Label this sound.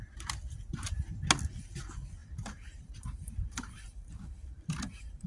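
footsteps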